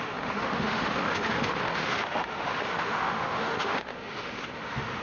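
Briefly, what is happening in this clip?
Ice hockey skate blades scraping and carving across an outdoor rink, with hockey sticks knocking the puck now and then and players' shouts.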